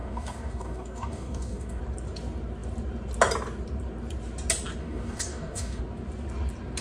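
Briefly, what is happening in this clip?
Scattered light clinks and scrapes of a spoon stirring in a glass cup, over a steady low hum.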